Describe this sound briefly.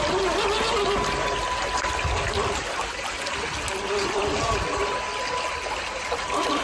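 Shallow creek water trickling and gurgling over stones.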